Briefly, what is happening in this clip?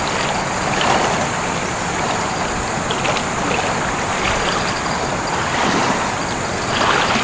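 Shallow river current flowing and splashing in a steady hiss.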